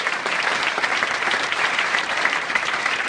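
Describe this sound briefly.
Audience applauding.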